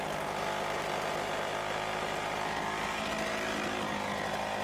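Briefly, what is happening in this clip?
Ryobi two-stroke gas leaf blower starting after sitting unused for seven to eight months, primed and on full choke. After a loud rough noise and a short near-quiet gap.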